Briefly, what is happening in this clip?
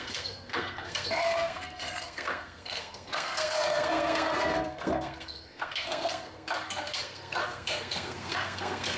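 Irregular metal clinks, clicks and knocks of hand tools working on a John Deere 550 dozer's engine.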